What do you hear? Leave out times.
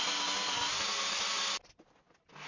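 Dnipro-M DSE-24DS corded electric chainsaw, 40 cm bar, mounted on a homemade frame sawmill, running steadily while it rips lengthwise through a walnut log.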